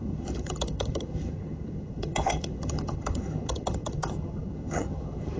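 Typing on a laptop keyboard: irregular runs of light key clicks, with two sharper, louder taps about two and a half seconds in.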